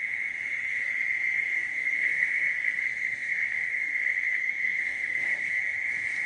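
A steady high-pitched whine holding one pitch, with faint rustling of a hand rubbing a dog's fur about five and a half seconds in.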